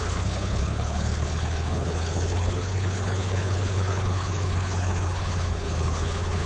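Farm tractor engine running steadily, heard from inside the cab as the tractor pulls a disc harrow across tilled soil.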